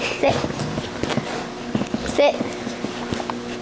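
A woman's voice telling a dog "Sit" twice, about half a second in and again about two and a half seconds in, with a few faint clicks between.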